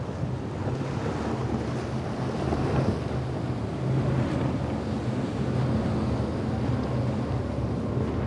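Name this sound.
boat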